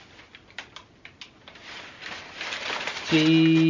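Crumpled packing paper crinkling and rustling in the hands, many small crackles. About three seconds in, a man's voice holds one steady note for about a second.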